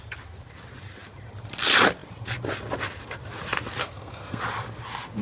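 A bag being rummaged through by hand: soft rustling with one short, loud crinkle about one and a half seconds in.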